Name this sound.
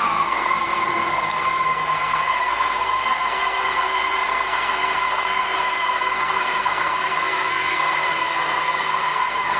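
motorcycle engine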